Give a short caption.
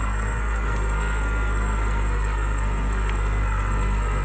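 Kenworth road train's diesel engine running as the truck drives along a dirt track.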